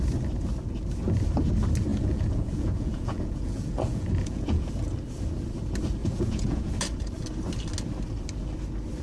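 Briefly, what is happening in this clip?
Inside a car rolling down a steep gravel track: a steady low rumble of tyres on loose gravel and the engine.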